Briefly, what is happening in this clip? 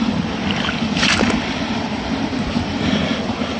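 Footsteps in boots on a soaked, muddy track of wet leaves, over a steady low rushing noise.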